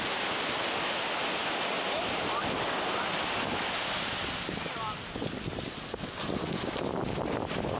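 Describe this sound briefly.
Ocean surf washing steadily onto a sandy beach.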